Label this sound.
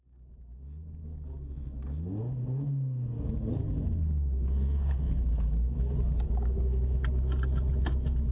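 car engine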